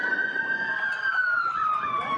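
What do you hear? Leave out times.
Several police sirens sounding at once from passing motorcycles and a cruiser. Slow rising-and-falling wails overlap with fast yelps, and long steady horn blasts come in several times.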